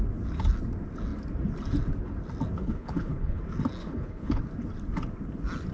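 Water lapping and sloshing against a kayak's hull, with scattered small clicks and knocks.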